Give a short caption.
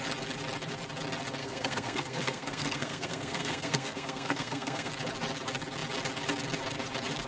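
Rain beating on window glass: a dense, steady patter of many small drop ticks on the pane, with a steady hum beneath it.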